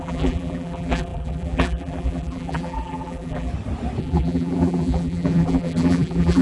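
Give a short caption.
Express passenger train running at speed, heard from a coach doorway: a steady low rumble of wheels on rail, with irregular clicks and knocks as the wheels cross rail joints.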